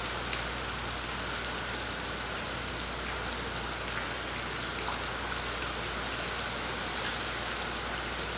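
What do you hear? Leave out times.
Steady rain falling on a marina, an even hiss with scattered drops ticking.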